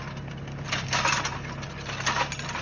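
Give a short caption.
Tractor engine running steadily while a tractor-mounted sensor-arm vineyard hoe with a three-disc attachment works the soil, its metal frame and discs clattering and clicking irregularly.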